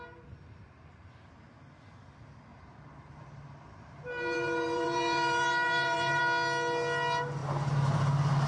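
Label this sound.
passenger train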